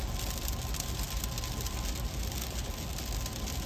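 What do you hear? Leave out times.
Steady low rumble of a car driving in heavy rain, heard from inside the cabin, with the hiss of tyres on wet pavement and rain on the car.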